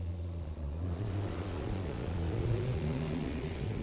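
Race vehicle's engine accelerating hard down the strip, its note climbing and growing louder from about a second in.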